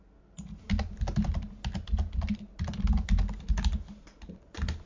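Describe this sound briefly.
Typing on a computer keyboard.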